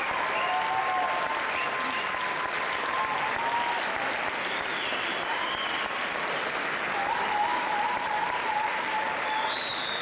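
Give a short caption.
Theatre audience clapping loudly, with many drawn-out cheers and whoops over the applause.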